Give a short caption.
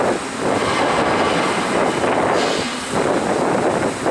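Steady rushing noise of wind and machinery on the deck of the Pioneering Spirit heavy-lift vessel while its topsides lift system raises the platform.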